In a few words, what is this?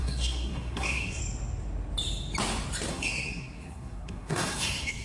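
badminton racket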